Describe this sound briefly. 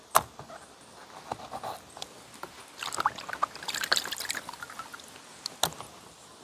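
Knife and hands working on small raw fish: irregular sharp clicks and knocks with scraping swishes and some splashing of water.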